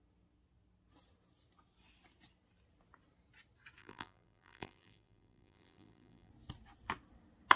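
Handling of a plastic Blu-ray disc case and its paper insert: faint paper rustling, then a run of sharp plastic clicks and taps, the two loudest near the end.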